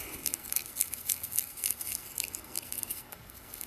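Retted flax straw being bent and broken by hand: a run of small, irregular crackling clicks, several a second, as the brittle woody shives snap into bits while the flexible fiber holds.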